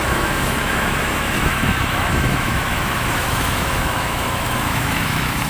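Steady low rumble of a moving motorcycle: engine and road noise.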